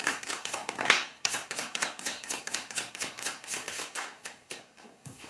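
A deck of tarot cards being shuffled by hand: a quick, uneven run of soft card slaps and clicks, growing quieter near the end.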